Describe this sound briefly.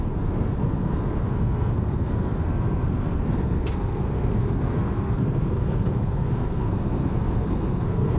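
Steady driving noise inside a diesel car's cabin at highway speed: a low road and engine rumble with a faint steady whine on top. A few light clicks break in here and there.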